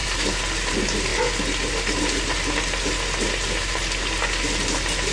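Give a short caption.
Chopped cabbage sizzling steadily in hot oil in a frying pan, with faint scattered crackles.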